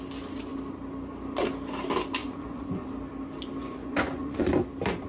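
Bacon bits shaken from a small glass jar onto a salad in a plastic container, with a few sharp knocks and clatters as the jar and containers are handled, the loudest about four and a half seconds in. A steady low electrical hum runs underneath.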